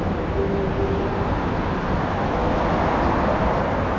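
Steady outdoor city background noise: a constant low rumble and hiss with no distinct events.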